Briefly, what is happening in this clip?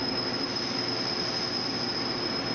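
Metal lathe running through a facing cut, a loud steady machine noise with a constant high whine and a low hum underneath.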